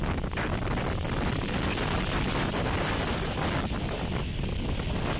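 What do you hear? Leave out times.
Strong wind buffeting the microphone with a heavy, steady rumble, over storm surf breaking and washing up a shingle beach.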